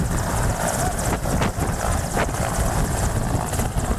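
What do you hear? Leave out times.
Helicopter noise: a steady, fairly quiet rotor and engine sound from a Chinook passing overhead.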